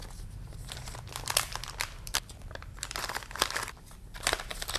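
Plastic ziplock bags crinkling and rustling in irregular bursts as scrunchies and freebies are packed into them.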